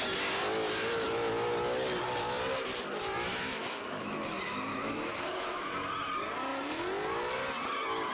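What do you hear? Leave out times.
A car doing a sustained burnout with its tires squealing continuously, while the engine revs rise and fall again and again as the throttle is worked.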